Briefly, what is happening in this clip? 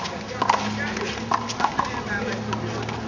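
Repeated sharp smacks of a small rubber handball, struck by hand and bouncing off the wall and concrete court, with voices talking in the background.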